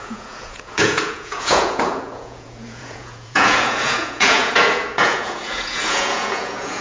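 A toddler's toy hockey stick striking the floor: about six sharp knocks at uneven intervals, each with a short ringing tail.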